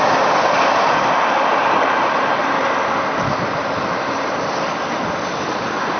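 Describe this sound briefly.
DR1A diesel multiple unit with a track measurement car approaching and drawing steadily louder, its diesel running.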